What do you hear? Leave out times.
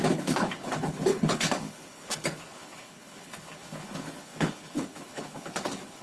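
A kitten scrabbling and tumbling on carpeted stairs while chasing its tail.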